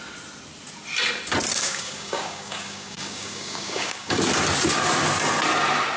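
A few sharp metal knocks about a second in, then a louder sliding, rattling noise lasting about two seconds, as parts are handled at a cylinder honing machine, over a faint steady machine hum.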